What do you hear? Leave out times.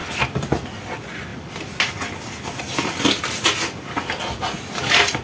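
Pages of a thick softcover comic book being flipped by hand: a run of faint paper rustles and flicks.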